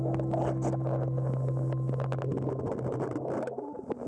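An engine's steady low hum carried through the water, one unchanging tone with overtones that cuts off shortly before the end, with scattered sharp clicks over it.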